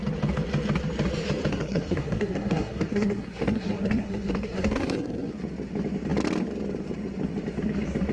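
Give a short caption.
Carburetted Harley-Davidson Sportster XL1200's 1200 cc V-twin engine running steadily at idle, heard through a handmade 2-into-2 fishtail full exhaust.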